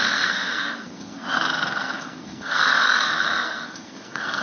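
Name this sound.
breathing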